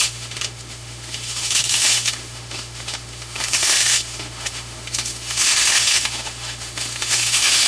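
Outer silk wall of a Cecropia moth cocoon rustling and tearing as fingers pull it apart, in about five short bursts roughly two seconds apart, over a steady low hum.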